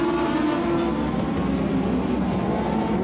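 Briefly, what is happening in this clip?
A pack of small race cars running on a dirt oval, several engines at once, their pitch rising and falling as the drivers accelerate and lift through the turns.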